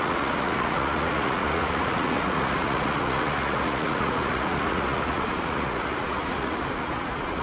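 River water rushing steadily over shallow rapids and stones, a continuous hiss that eases a little near the end.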